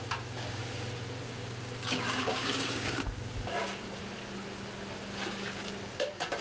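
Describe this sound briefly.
A long-handled brass ladle scooping and pouring hot liquid in a large steaming stainless cooking pot.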